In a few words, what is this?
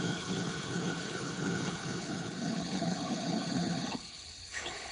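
steam locomotive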